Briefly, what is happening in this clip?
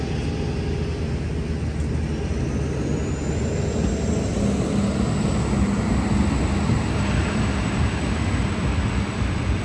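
Diesel train moving through a station.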